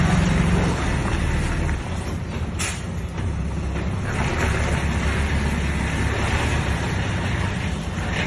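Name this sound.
truck engine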